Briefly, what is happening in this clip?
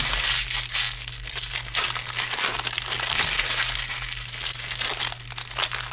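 Foil trading-card pack wrappers being handled, torn open and crinkled by hand.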